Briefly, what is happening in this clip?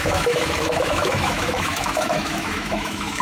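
Old American Standard wall-hung urinal flushing through its chrome flush valve.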